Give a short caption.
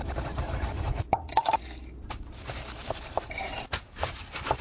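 Chef's knife chopping garlic chives on a round wooden cutting board.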